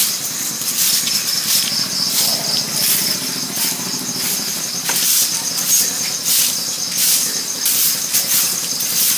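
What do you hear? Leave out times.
Steady high-pitched insect chirping with a fine pulse.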